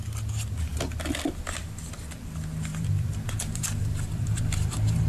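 Hands handling small cosmetic packages over an open cardboard box: scattered light clicks and rustles, the sharpest about one and a half seconds in, over a low steady hum.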